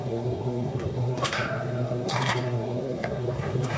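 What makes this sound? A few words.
cordless drill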